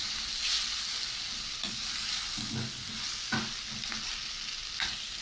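Raw minced chicken sizzling in a pan with fried onions and spices while a metal spoon stirs it, with a few sharp clicks of the spoon against the pan in the second half.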